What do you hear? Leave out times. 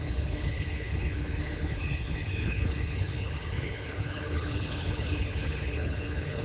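Double-stack container train's loaded well cars rolling past: a steady rumble of steel wheels on the rails.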